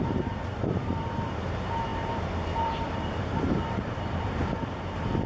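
Steady low rumble with a faint thin whine from a giant container ship (the 23,820 TEU HMM Stockholm) passing close by at harbour-entry speed, with wind gusting on the microphone. The gusts grow stronger near the end.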